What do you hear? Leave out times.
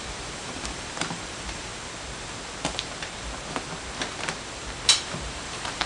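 Kittens' paws and claws scrabbling and catching on a fabric office-chair seat as they play: scattered faint ticks and soft pats at irregular intervals.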